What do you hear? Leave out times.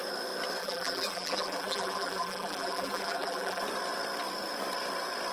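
Small boat motor running steadily with a buzzing hum that sounds like a fly.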